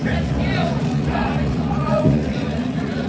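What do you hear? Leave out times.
Brazing torch flame hissing steadily while copper refrigerant tubing is brazed. A steady low hum runs underneath, and faint voices come and go.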